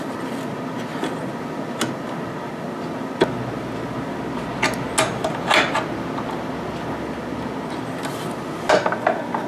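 Scattered clicks and light metal knocks, about ten of them, from adjusting the indexer and depth-of-cut setting on a Chicago Electric circular saw blade sharpener with a bandsaw blade clamped in it; the loudest click comes about five and a half seconds in.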